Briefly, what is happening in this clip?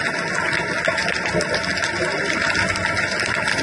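Underwater ambient sound picked up by a GoPro in its waterproof housing: a steady hiss with frequent, irregular sharp clicks and crackles.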